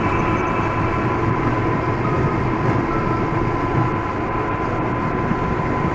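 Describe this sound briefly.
A pot of liver and vegetables in broth at a rolling boil on a stovetop, giving a steady bubbling rumble. A faint steady high hum runs under it.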